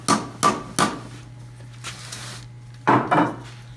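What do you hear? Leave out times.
Hammer driving a nail into a wooden block.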